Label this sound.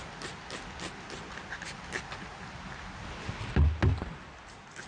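spray bottle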